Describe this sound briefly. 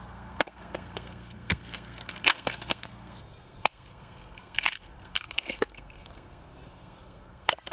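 Hatchet chopping and splitting kindling on a wooden chopping stump, with a piece of wood knocked against the hatchet to drive it through. Irregular sharp knocks of steel and wood on wood, with cracks as the pieces split.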